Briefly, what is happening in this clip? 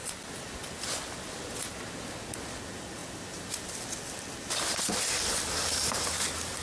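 A few faint clicks and some rustling while a firecracker is set among plastic army men in dirt.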